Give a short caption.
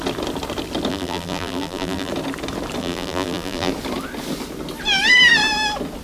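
Domestic cat meowing.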